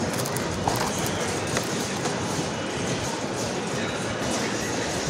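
Steady background noise of a supermarket, with a few faint clicks and knocks.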